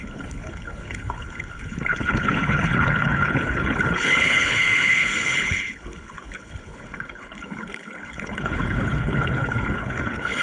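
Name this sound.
scuba regulator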